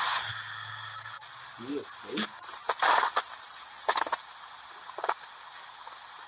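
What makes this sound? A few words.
tape static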